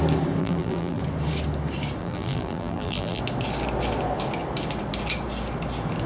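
Light metallic clicks and taps from small motorcycle fork damper parts being handled on the bench as the threaded end piece is fitted to the damper rod. The clicks come in small irregular clusters over a faint low hum.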